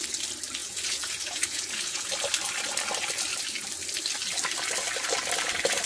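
A thin stream of spring water runs steadily off the end of a cut green plant stem used as a spout and splashes onto rock and shallow water, falling fairly hard, like water from a tap.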